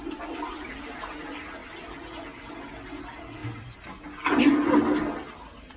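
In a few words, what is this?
toilet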